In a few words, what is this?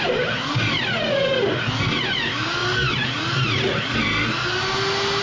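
drill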